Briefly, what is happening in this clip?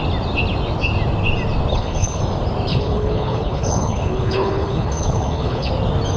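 Wild birds calling, many overlapping chirps and trills, over a steady low rumble.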